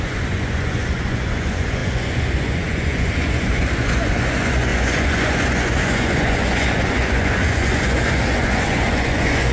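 Rainy city street ambience: a steady hiss of rain and of car tyres on wet road, over a low rumble of traffic, growing a little louder about three and a half seconds in.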